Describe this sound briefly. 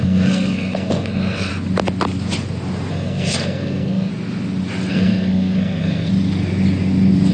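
Gasoline lawn mower engine running steadily.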